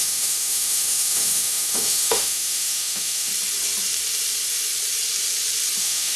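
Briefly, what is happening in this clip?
Chopped red onion and garlic frying in olive oil in a stainless steel pot, sizzling steadily while a silicone spatula stirs and scrapes it, with occasional knocks of the spatula against the pot.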